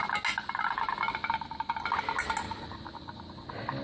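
Acrylic paint being stirred with a stick in a small metal tin, the stick scraping and clinking against the tin's sides with a few sharp taps. The stirring fades away about halfway through.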